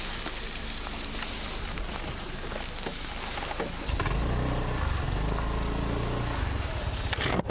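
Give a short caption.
Honda Lead 125 scooter's single-cylinder four-stroke engine running as it rides slowly over a rough dirt track, under a steady rushing noise.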